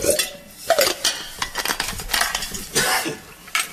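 A drink container being handled for a drink: two sharp clinks about a second in, amid softer handling noises.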